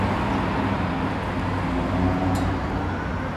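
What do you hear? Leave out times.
Town street ambience: steady traffic noise with a low hum, and a few short faint clicks.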